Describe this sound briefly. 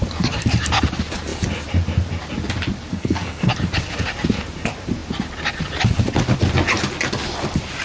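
A dog panting in short, uneven breaths, with a few soft knocks mixed in.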